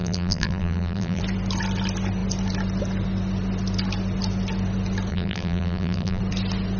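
Liquid squirted from a small plastic squeeze bottle into an open abdominal incision, making faint wet clicks and crackles over a steady low hum.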